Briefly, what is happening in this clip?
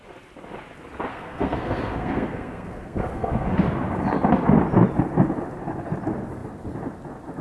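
A long roll of thunder.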